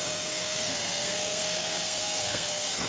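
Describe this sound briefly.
Angle grinder grinding steel.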